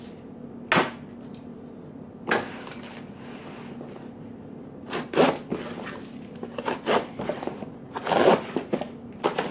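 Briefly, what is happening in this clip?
Small cardboard box being opened by hand: packing tape ripped, flaps pulled open and plastic packing rustled and crinkled, a run of irregular crackles and tearing sounds.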